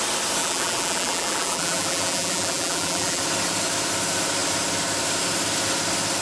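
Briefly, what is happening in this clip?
Compressed-air gravity-feed spray gun hissing steadily as it sprays acrylic varnish onto red oak, in several abruptly cut stretches.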